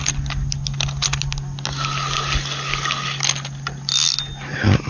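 Spinning fishing reel being cranked to bring in a hooked small sea trout, its gears and handle giving many quick, irregular clicks.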